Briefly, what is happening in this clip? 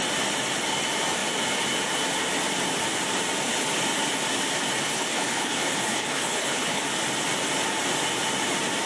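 Canning-line noise from cans moving at high speed on washdown can conveyors: a loud, steady, dense rush with two faint steady whining tones above it. It starts and stops abruptly.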